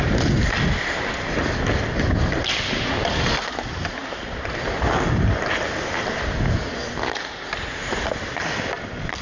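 Ice hockey skates gliding and scraping over rink ice, with scattered sharp clicks of sticks and puck on the ice.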